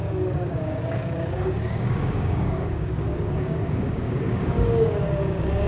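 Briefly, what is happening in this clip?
Diesel engine of a JCB 3DX backhoe loader running steadily, its pitch rising and falling as the machine works.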